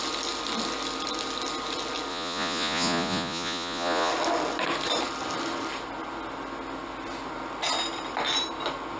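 Frying pan of kebabs, onions and tomatoes sizzling as it is moved aside on the glass induction cooktop, with clatter and a sharp knock about five seconds in; the hiss then fades, and two or three wooden knocks near the end come from a cutting board being set down on the cooktop.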